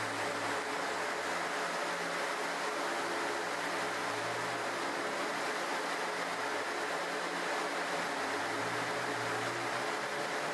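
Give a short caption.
Toyota Celica GT-Four RC's turbocharged four-cylinder, fitted with an aftermarket air filter and exhaust, on a rolling road.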